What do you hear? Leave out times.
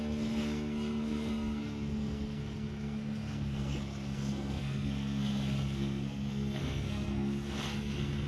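Motorboat engine running steadily at a constant note.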